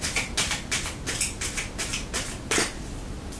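A tarot deck being shuffled by hand: a quick run of short papery flicks, about five a second, with one sharper snap about two and a half seconds in, then the flicking stops.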